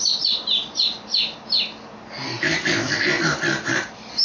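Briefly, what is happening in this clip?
Robotic parrot's sound track plays a comic sleeping routine: runs of quick falling chirpy whistles alternating with three rapid, pulsing snore-like grunts.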